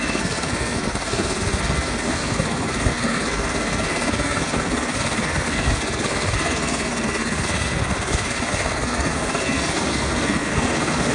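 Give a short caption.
Helicopter turbine and rotor drone heard from inside the cabin, steady with fixed tones.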